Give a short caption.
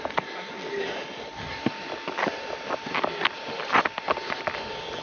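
Trail-running footsteps on a rocky, grassy mountain slope: an irregular run of short scuffs and knocks of shoes on stones and turf.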